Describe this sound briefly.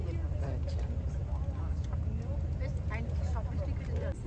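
Steady low rumble of a coach bus's engine and tyres on the highway, heard from inside the passenger cabin, with voices over it.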